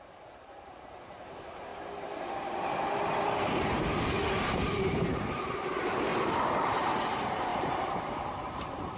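Electric multiple unit, in London Northwestern green and grey and likely a Class 350 Desiro, approaching and passing close by at speed on a tight curve. It builds over about three seconds to a loud, steady rush of wheels on rail and air, with wheel squeal from the curve.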